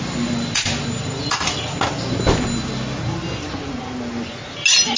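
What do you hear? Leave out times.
A butcher's cleaver chopping on a wooden log block.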